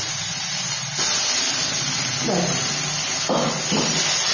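Onions sizzling in hot oil in a steel kadai, growing louder about a second in as ginger-garlic-onion paste goes into the pan. Three short scraping strokes of a spoon come near the end.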